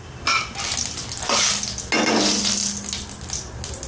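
Panch phoron (five-spice seeds) sizzling in hot mustard oil in a kadai on full gas while a spatula stirs them and scrapes the pan, the tempering step. The sizzle and scraping start about half a second in and are loudest through the middle.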